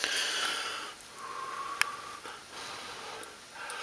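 A person blowing on and slurping a spoonful of hot carrot stew to taste it, with a sharp clink about two seconds in and another at the end.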